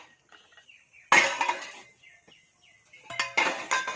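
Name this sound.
cookware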